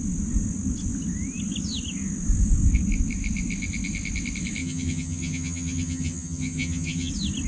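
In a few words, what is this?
insects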